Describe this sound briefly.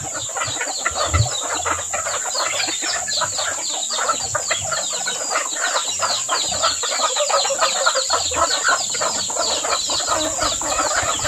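A flock of chickens clucking and pecking at scattered feed on bare ground, a dense patter of pecks and calls.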